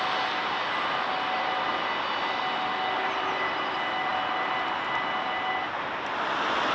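Dutch level-crossing bells ringing steadily while the half-barriers rise, stopping about five and a half seconds in as the barriers reach upright, over a steady rushing background noise.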